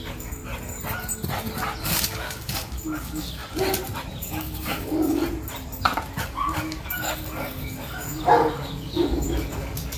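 A husky gives a handful of faint, short whines while running laps.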